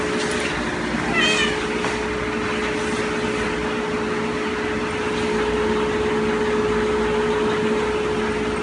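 A cat gives one short meow about one and a half seconds in, over a steady hum.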